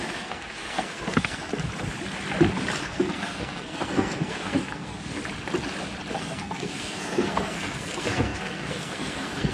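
Small wind-driven waves slapping and lapping irregularly against a bass boat's hull, with wind on the microphone and a faint steady hum underneath.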